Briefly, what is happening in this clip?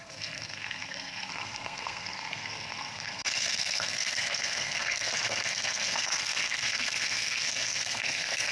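Slices of pork belly sizzling and crackling in hot oil in a frying pan, pan-frying until crisp.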